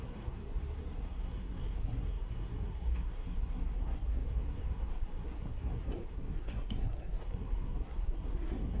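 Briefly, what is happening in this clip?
Upper-deck cabin sound of a Volvo B8L double-decker bus under way: a steady low diesel rumble from its six-cylinder engine, with frequent sharp rattles and clicks from the bodywork.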